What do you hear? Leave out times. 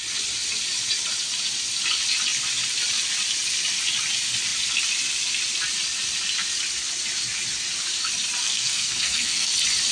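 Hot oil sizzling steadily in a frying pan as seafood fries in it.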